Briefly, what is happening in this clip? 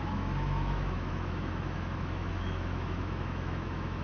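Small crane truck's engine running steadily, driving the hydraulics of a Unic mini crane as its control levers are worked and the boom is raised; the low drone shifts a few times.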